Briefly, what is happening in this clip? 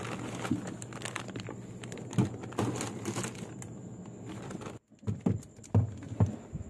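Plastic grocery packaging rustling and crinkling as packs and bottles are stacked into a refrigerator, with irregular sharp knocks of items set down on the shelves and door bins.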